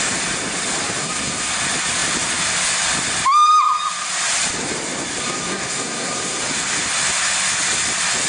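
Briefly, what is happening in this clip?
Small saddle-tank steam locomotives working a freight train: a steady hiss of escaping steam.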